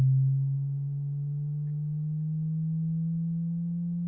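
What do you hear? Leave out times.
A Bose SoundLink Micro Bluetooth speaker, opened and resealed with elastomer sealant, plays a pure sine test tone that sweeps slowly upward from about 90 to 200 hertz.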